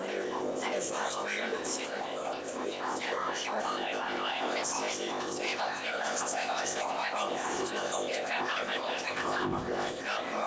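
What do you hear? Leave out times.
Dense chatter of a large crowd of diners, many voices talking at once at a steady level.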